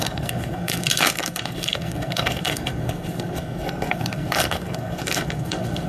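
Foil wrapper of a Bowman Chrome trading-card pack being torn open and crinkled by hand, in short irregular crackles, the loudest about a second in and a few more spaced through the rest.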